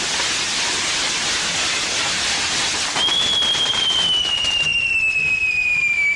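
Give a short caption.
Fireworks on a castillo tower burning with a steady hissing rush of spraying sparks.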